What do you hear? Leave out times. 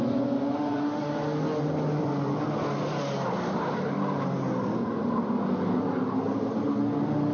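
A pack of wingless sprint cars racing on a dirt oval, their V8 engines rising and falling in pitch over and over as the drivers go on and off the throttle through the turns and down the straights.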